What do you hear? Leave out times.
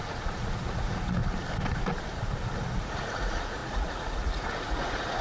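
Sea water washing against a rocky shore, with wind on the action camera's microphone.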